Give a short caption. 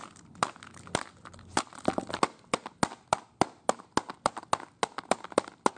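Hammer blows on an iPad's aluminium back lying on asphalt.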